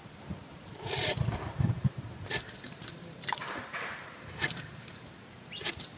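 Curved knife cutting chunks off a peeled potato held in the hand: a series of sharp, irregular clicks and light clinks, several times over.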